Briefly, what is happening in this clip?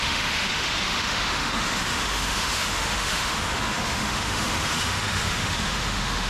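Road traffic passing, heard while cycling alongside the road: a steady rumble of tyres and engines.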